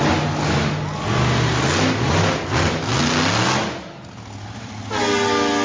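Monster truck engines running and revving, their pitch rising and falling. Near the end, a loud steady horn-like chord sounds for about a second.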